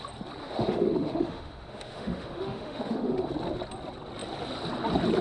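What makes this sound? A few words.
wind and waves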